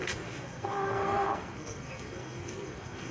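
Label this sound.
chicken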